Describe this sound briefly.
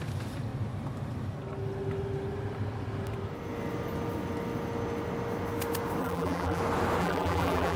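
Ford pickup truck driving, a steady low rumble of engine and road noise from inside the cab.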